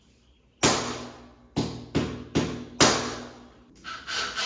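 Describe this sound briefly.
A hand hammer striking at a concrete wall, five sharp blows with short ringing tails.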